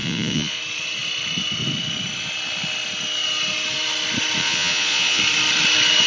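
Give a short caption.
Swift 16 RC helicopter's motor and rotor running with a steady high whine that grows louder as the helicopter comes in and sets down.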